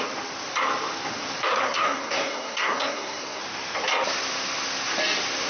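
Sharp metal clinks and taps of a wrench on the nuts and steel frame of a corn thresher, as the roller-shaft nut is loosened and adjusted. About nine separate clicks come irregularly over a steady background hiss.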